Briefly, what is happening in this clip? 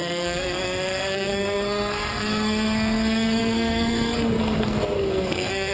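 Racing kart engine under hard throttle, its pitch rising steadily as it pulls.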